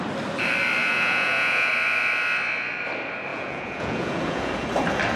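Ice rink scoreboard buzzer sounding once: a harsh, steady tone that starts about half a second in, holds for about two seconds, then fades out.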